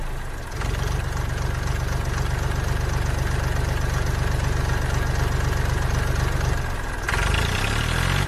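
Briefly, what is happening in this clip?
A tractor engine running steadily at idle.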